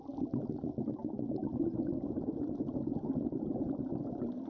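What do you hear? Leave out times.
Scuba diver breathing through a regulator, heard underwater.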